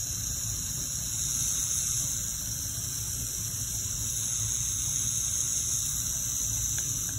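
Cordless endomotor spinning a rotary file in continuous reverse rotation (its P6 program, reverse 360°), running fast with a steady high-pitched whine that stops shortly before the end.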